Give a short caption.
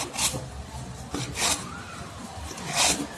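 Sheets of craft paper being handled and rolled in the hands: repeated short crackling rustles and rubs of paper against paper and the tabletop.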